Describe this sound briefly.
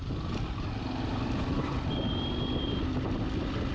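Motorcycle engine running steadily as the bike is ridden along a rough dirt track, heard from on board the bike.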